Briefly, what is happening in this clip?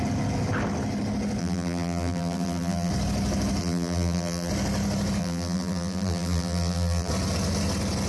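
A vintage drag car's engine idling.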